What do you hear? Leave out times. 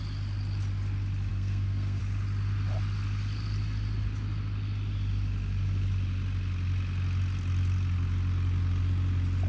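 International Harvester tractor engine running at a steady speed while pulling a hay tedder through a meadow, a low even hum.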